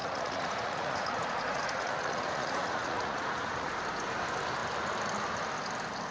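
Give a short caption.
Steady rushing background noise that swells and fades slowly.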